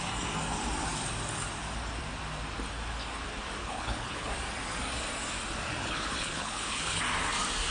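Road traffic on a rain-wet city street: a steady engine rumble and tyre hiss from passing cars, swelling a little near the end as a vehicle goes by.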